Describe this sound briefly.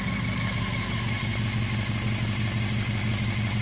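Honda CBR600 F4i's inline-four engine idling steadily and smoothly, brought back to life after six years sitting unused.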